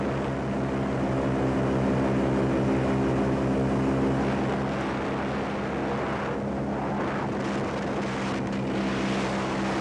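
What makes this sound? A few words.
airboat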